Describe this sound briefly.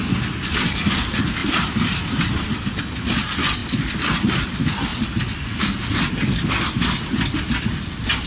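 Loaded freight train of Eaos high-sided open wagons rolling past: a steady rumble of steel wheels on rail, with frequent sharp clicks and clacks from the wheels and bogies.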